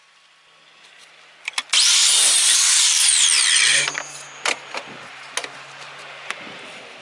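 Electric miter saw switched on with a click, its motor and blade spinning up to a loud high whine for about two seconds as it cuts wood, then winding down with falling pitch once the trigger is released. A few light knocks follow as the cut piece is handled.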